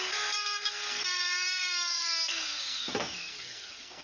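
Handheld rotary tool running at speed with a high steady whine that steps slightly in pitch. About two and a half seconds in it is switched off and winds down with falling pitch. A single knock on the bench comes as it spins down.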